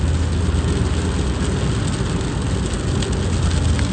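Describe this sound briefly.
Rain on a car's roof and windscreen and the hiss of tyres on a wet road, heard from inside the moving car over a low engine hum.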